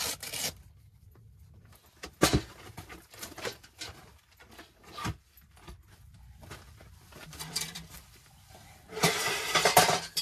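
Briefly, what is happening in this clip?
Sheet-metal tent wood stove being set up: irregular bursts of metal clanking, scraping and clinking as the stove, a metal heat shield and stovepipe sections are handled and fitted together.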